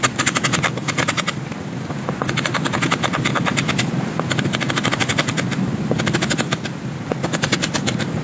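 Kitchen knife rapidly chopping small chili peppers on a wooden chopping board: runs of quick taps, several a second, broken by short pauses.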